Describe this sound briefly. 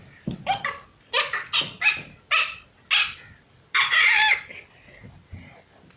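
A goat calling.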